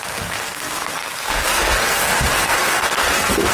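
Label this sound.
rain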